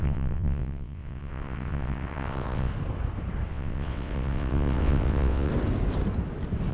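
Wind buffeting the microphone of a camera on a moving bicycle, with road traffic passing; the noise swells in the middle as a motor vehicle goes by.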